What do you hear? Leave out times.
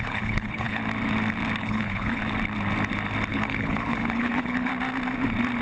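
Quad bike engine running as it is ridden, its pitch rising and falling again and again as the throttle is opened and eased off.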